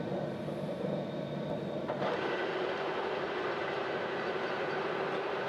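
A metal lathe runs with a steady machine noise. About two seconds in, its carbide-insert tool starts turning down a brass needle-valve blank, and a denser, higher cutting noise holds steadily over the running lathe.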